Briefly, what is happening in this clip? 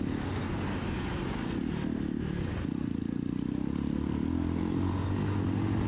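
Motorcycle engine running steadily as the bike is ridden over a gravel dirt track.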